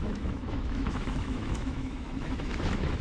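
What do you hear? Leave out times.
Mountain bike ridden fast downhill on a dirt trail, heard through a GoPro's microphone: a steady rumble of wind buffeting and tyre noise, with scattered knocks and rattles from the bike over the ground.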